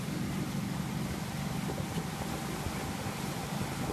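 Wakesurf boat's engine running steadily under way, with the constant rush of the churning wake and spray behind the boat.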